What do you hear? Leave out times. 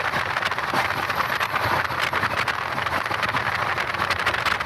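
Double-decker AC express train running at full speed, a steady loud rush of wheels rolling on the rails and air streaming past, heard through an open carriage door.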